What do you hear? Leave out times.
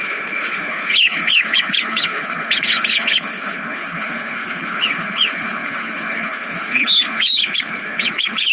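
Ducklings peeping, many short high chirps coming in quick clusters, over the steady splash of a stream of tap water pouring into a plastic basin.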